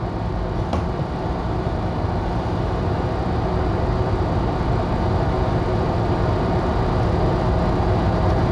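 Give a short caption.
Kitten meowing repeatedly: about eight short, high calls that each fall in pitch, over a steady low hum.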